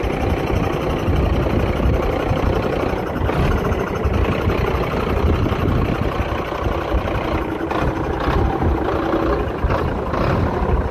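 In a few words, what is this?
truck engine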